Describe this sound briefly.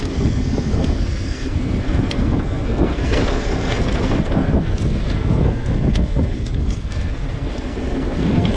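Wind rushing over an action-camera microphone on a mountain bike riding fast down a dirt singletrack, mixed with tyre rumble and frequent short clicks and rattles from the bike over bumps.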